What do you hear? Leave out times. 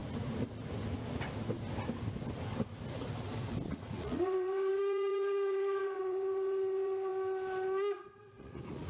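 Narrow-gauge steam locomotive 99 1781-6 running, with a steady rumble.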